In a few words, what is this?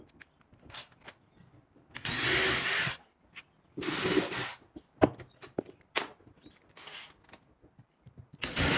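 cordless drill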